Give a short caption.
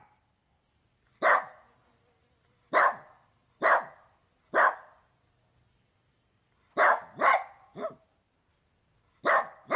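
A dog barking: short, sharp single barks and quick pairs with silent gaps between, about seventeen in all.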